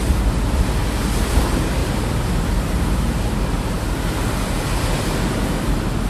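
Wind and rushing sea water heard from a passenger ferry under way: a steady noise with a low rumble underneath, swelling slightly now and then, with wind on the microphone.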